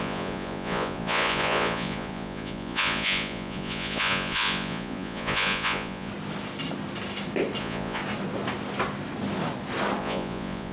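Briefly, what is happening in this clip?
Irregular sharp knocks and clanks, about a dozen, from a heavy concrete block being handled and lifted while a man climbs an aluminium stepladder.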